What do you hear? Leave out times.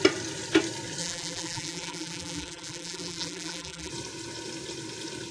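Salan simmering in a steel pot on a low gas flame: a steady faint sizzling hiss.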